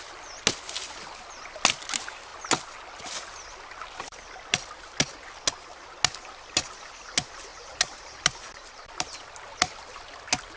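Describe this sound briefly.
A machete chopping into green bamboo, sharp cracking strikes.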